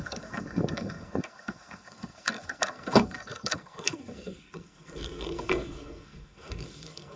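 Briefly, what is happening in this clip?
Hand tools clicking and clinking on a metal roof-rack awning bracket as a socket wrench is worked on the mounting bolts, in many short, irregular knocks.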